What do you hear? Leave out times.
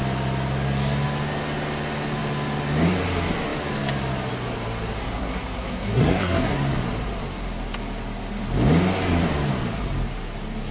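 Pontiac Sunfire's four-cylinder engine revved while the car stands still, heard from inside the cabin.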